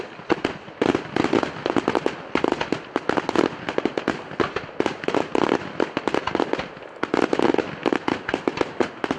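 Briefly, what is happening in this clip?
Daytime fireworks display: aerial shells bursting into dense, rapid volleys of sharp firecracker bangs, almost without break.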